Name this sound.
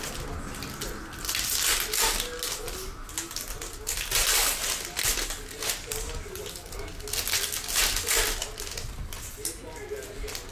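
card pack wrapper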